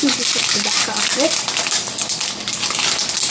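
Foil trading-card pack wrappers crinkling as a pack is torn open and the cards are handled, in a steady run of quick, light crackles.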